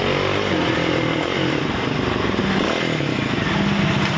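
Small motorcycle engine running and being revved, its pitch rising and falling, then dropping back about three seconds in to a steady, even idle.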